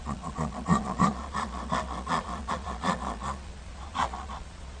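Small dovetail saw cutting wood by hand: a run of quick back-and-forth strokes, about three a second, starting a moment in and stopping after about three and a half seconds, with one last stroke a little later.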